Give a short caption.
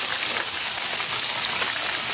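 Potato strips deep-frying in hot oil: a steady sizzle, with now and then a light scrape of a wire mesh skimmer stirring them in the pan.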